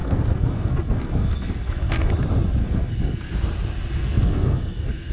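Wind buffeting the camera microphone while riding a bicycle, a steady low rumble, with a faint click about two seconds in.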